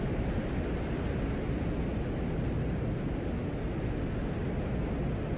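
A steady, even rushing noise, deep and without distinct events, played as the Venera 13 lander's recording from the surface of Venus; it resembles rain and wind.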